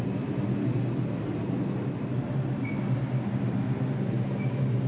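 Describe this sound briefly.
New York City subway train running through a station with its wheels squealing in thin, high tones.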